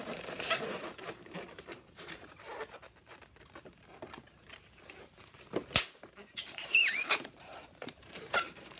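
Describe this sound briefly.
Latex twisting balloons rubbing, crinkling and squeaking as they are handled, twisted and tied into a balloon cow.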